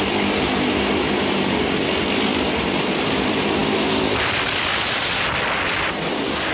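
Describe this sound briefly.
Several motorcycle engines running at steady high revs as the bikes circle the vertical wooden wall of a wall-of-death drum, a loud continuous drone whose tone shifts a few times as the bikes pass.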